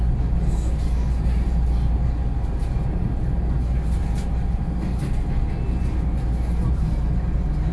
Xizhi District, New Taipei City - On the train